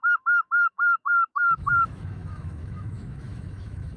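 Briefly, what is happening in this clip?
Female zebra dove calling.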